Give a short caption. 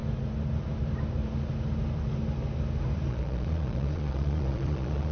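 Diesel locomotive hauling a freight train approaches and passes, its engine drone with steady tones growing louder.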